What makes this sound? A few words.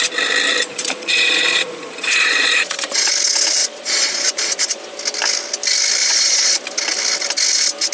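file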